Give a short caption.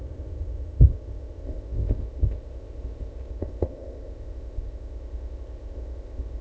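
Microphone handling noise: a few dull low thumps and a sharp click as a stand-mounted microphone is taken in hand and adjusted.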